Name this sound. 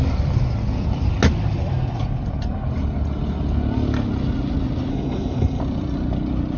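hatchet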